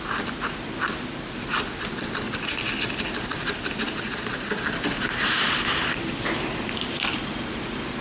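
A felting needle stabbing wool packed inside a paper tube: a fast run of crisp, scratchy pokes, several a second, with a brief rustle of the wool. A single sharper click comes about six and a half seconds in.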